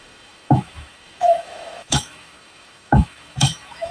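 About five scattered, sharp single clicks at a computer, from a mouse or keyboard being worked, with quiet between them.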